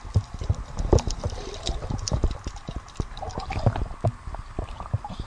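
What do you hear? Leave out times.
Underwater sound of moving water, with many scattered clicks and pops and an uneven low rumble.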